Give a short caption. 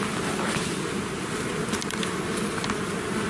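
Honeybees buzzing steadily around a brood frame lifted out of the colony during an inspection. A few sharp clicks break through.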